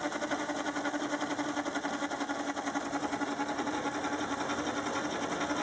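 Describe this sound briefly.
Cordless drills running steadily, driving the two inputs of a hand-built planetary gear train at about 400 RPM: an even whir of drill motors and meshing gears with a constant hum that holds without change.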